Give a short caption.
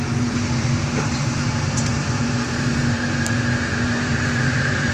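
Kelana Jaya Line LRT train running along elevated track, heard from inside the carriage: a steady hum and rumble.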